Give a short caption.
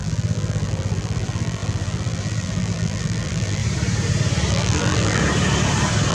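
Road traffic.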